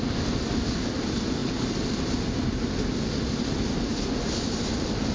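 SEPTA Route 10 trolley, a Kawasaki light rail car, running on its rails with a steady rumble.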